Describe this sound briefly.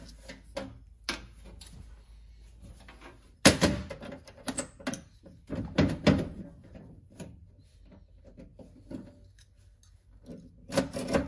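Picking the key lock of a Notifier fire alarm control panel: a metal pick scraping and clicking in the keyway in irregular spells, with a few sharper knocks.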